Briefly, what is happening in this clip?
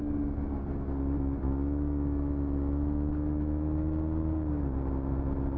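KTM Duke 390's single-cylinder engine and exhaust accelerating through the gears.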